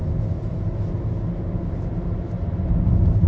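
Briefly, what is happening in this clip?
Maruti Suzuki Baleno driving on the road, heard inside the cabin: a steady engine hum and low road rumble, which swells briefly a few times.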